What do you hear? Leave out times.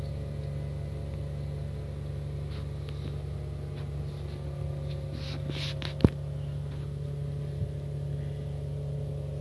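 A steady low hum, broken by a few sharp clicks.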